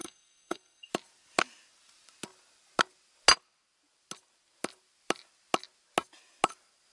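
A hammer striking paving stones again and again, sharp separate knocks about two a second, with three quick blows close together near the end.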